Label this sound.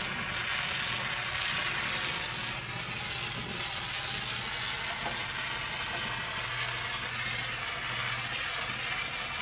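gas torch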